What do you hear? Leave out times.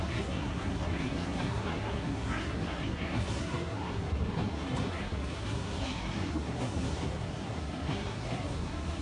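A London Underground 1972 tube stock train pulling away from the platform.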